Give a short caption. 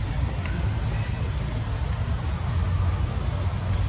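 Insects droning in one steady, unbroken high-pitched buzz, over a low rumble.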